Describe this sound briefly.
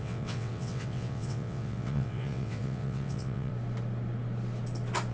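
Steady low electrical hum with a few faint, scattered clicks and taps.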